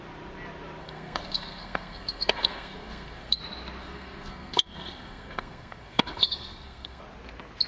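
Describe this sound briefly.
Tennis rally on a hard court.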